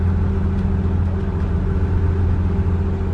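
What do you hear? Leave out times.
Motorhome engine running steadily under load on a long uphill climb, heard from inside the cab as a constant low drone.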